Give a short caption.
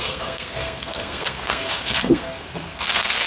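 Clear plastic wrapping being handled, with scattered light crinkles and clicks.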